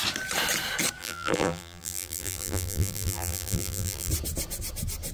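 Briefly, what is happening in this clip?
Repeated rough scraping and rubbing strokes on the dirty casing of an old electric wood planer as it is cleaned by hand.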